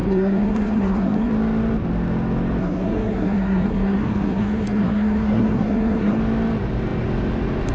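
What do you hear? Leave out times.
Car engine under hard acceleration, heard from inside the cabin. Its pitch climbs through each gear and drops back at the shifts, several times.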